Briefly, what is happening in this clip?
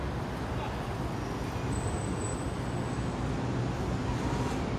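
Outdoor city street noise: a steady hum of passing cars and buses.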